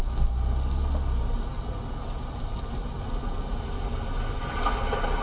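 Steady low rumble of engine and road noise inside a moving car, picked up by its dashcam.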